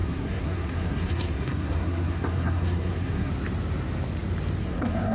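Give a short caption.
Brown hens clucking while they feed.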